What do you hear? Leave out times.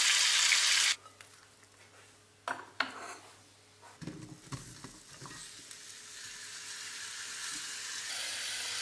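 Meat searing in a cast-iron pan with herbs and garlic.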